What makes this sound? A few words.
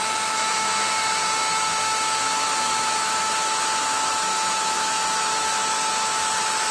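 CNC router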